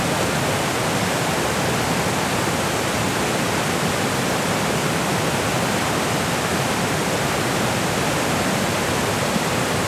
After a night of rains a previously dry river begins flowing heavily.
Recorded with a Zoom H5
11 April 2022, 10:58